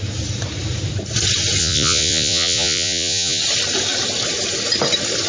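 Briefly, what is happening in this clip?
Water running from a tap.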